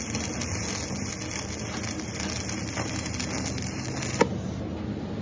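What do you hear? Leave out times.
Stick (shielded metal arc) welding arc crackling and hissing steadily as weld metal is built up on the broken end of a splined truck driveshaft.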